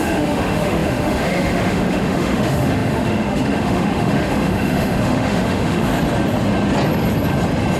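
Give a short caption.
Loaded freight flatcars rolling past close by in a steady rumble, wheels clicking over the rail joints, with a faint steady high squeal from the wheels.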